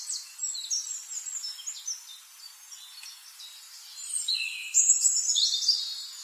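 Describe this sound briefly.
Songbirds singing.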